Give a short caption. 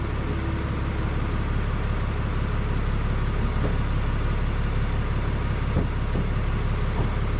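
Tow truck engine idling with a steady low drone.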